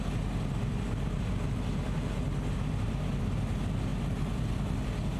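Parked fire engine's diesel motor running steadily to drive its water pump, a loud, even drone with a deep rumble.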